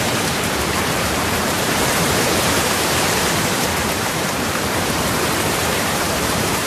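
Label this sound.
rain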